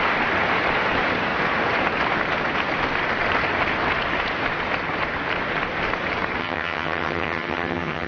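Large arena crowd applauding steadily, a dense patter of many hands clapping.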